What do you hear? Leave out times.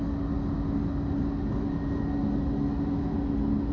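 Bombardier Flexity 2 tram running, heard from inside the passenger saloon.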